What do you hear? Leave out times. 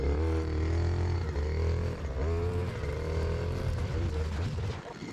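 Ferris ISX800 zero-turn mower running while mowing: a steady engine drone whose pitch wavers up and down as the load changes, with a thin steady whine above it.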